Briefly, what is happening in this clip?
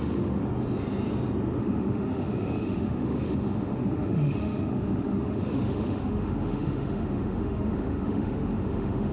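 Four-wheel drive's engine idling, heard from inside the cabin.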